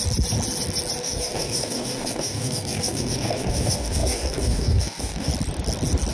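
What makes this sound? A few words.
fishing reel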